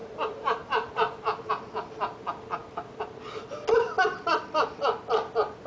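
People laughing at a joke's punchline: a run of rhythmic ha-ha pulses, about four a second, that swells louder about three and a half seconds in.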